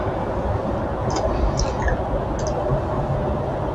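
A few faint clicks of a computer mouse, spaced over about a second and a half, over near-silent room tone.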